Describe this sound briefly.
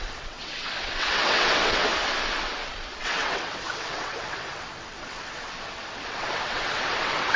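Sea waves breaking and washing onto the shore.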